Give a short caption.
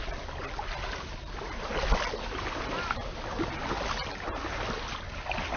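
Shallow stream water running and sloshing around wading legs.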